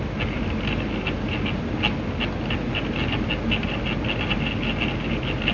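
Small rotating display turntable ticking faintly as it turns, several light clicks a second, coming quicker from about two and a half seconds in.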